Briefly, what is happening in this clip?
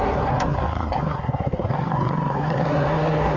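Enduro motorcycle engine on a snowbike track kit, revving unevenly as the bike pulls away.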